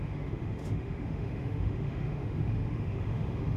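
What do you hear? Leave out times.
Cabin noise of an American Airlines MD-80 (Super 80) taxiing on its rear-mounted Pratt & Whitney JT8D engines.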